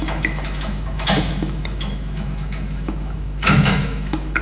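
Scattered small metallic clicks and rattles of a small barred metal locker door being worked open, with a sharp click about a second in and a louder cluster of clicks near the end, over a low steady hum.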